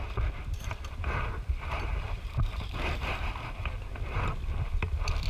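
Low rumble of wind and movement on a body-worn action camera's microphone, with scattered knocks and clicks from footsteps and climbing gear on a suspended wooden log bridge; the sharpest knock comes about two and a half seconds in.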